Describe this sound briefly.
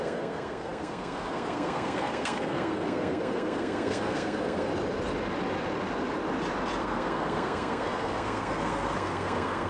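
Tram running past on street track.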